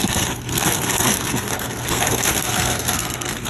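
Clear plastic bag crinkling and rustling unevenly as it is handled and lifted with a doll inside.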